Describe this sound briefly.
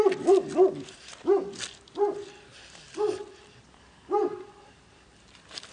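A dog barking repeatedly.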